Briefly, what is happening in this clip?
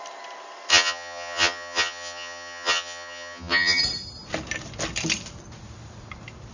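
Metal tools and bolts clinking and clattering as the bolts holding a Jeep's rear drum-brake backing plate are undone with a wrench and a cordless impact wrench and the plate is pulled off the axle.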